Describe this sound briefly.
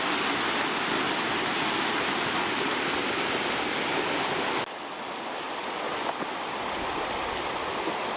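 Small waterfall, about 5 to 8 metres high, pouring over rock ledges: a steady, loud rush of falling water.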